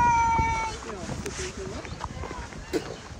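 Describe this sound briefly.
Street ambience of people talking faintly, with low footstep thumps.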